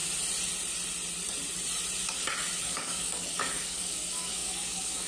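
Diced calabresa sausage sizzling steadily as it fries in a metal pot, with a spoon stirring and clicking against the pot a few times in the middle.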